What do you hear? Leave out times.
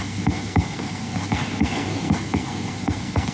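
Stylus tapping on a tablet screen while handwriting characters: a dozen or so faint, irregular taps.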